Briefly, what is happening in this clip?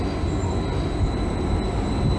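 GYSEV electric multiple unit passenger train running along the track.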